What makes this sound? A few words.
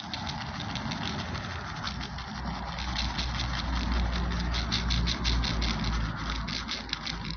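powder sieving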